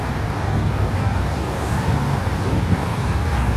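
Street traffic: a steady low rumble of cars and engines passing on a city street.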